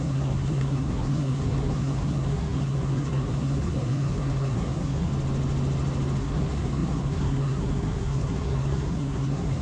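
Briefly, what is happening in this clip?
Helicopter in flight: the steady, unbroken drone of its rotor and engine, with a strong low hum throughout.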